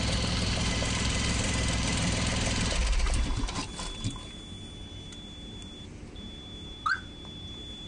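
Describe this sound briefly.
Ashok Leyland Dost CNG engine running steadily with its oil filler cap off.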